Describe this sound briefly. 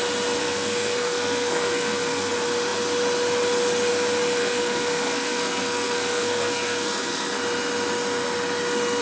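Canister vacuum cleaner running steadily.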